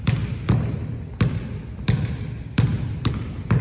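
A basketball being dribbled on a hardwood gym floor, about seven bounces at an uneven pace, each echoing in the large hall.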